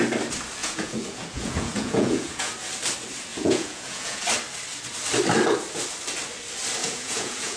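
A parcel being unwrapped and handled: irregular rustling of packaging with light knocks, and a few louder short sounds about two, three and a half and five and a half seconds in.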